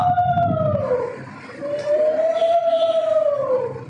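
A man singing long held notes into a microphone, two drawn-out phrases that each rise slowly in pitch and then fall away.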